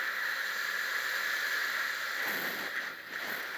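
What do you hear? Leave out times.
Jet ski engine running under way, heard from a camera mounted on the craft, with the rush of water and air.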